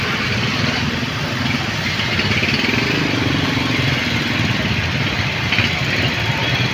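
Road traffic: a steady, low rumble of passing motorcycle and car engines.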